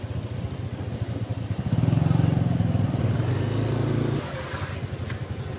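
Motor scooter engine running at low speed, rising for a couple of seconds in the middle and then dropping back to a low idle about four seconds in as the scooter rolls to a stop.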